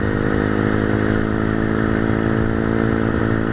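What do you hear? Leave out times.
Motorcycle engine running at steady cruising revs, heard from on the bike, with wind noise over the microphone.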